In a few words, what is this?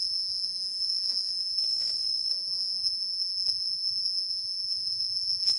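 insects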